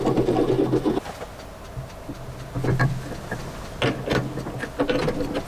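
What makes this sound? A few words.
lathe chuck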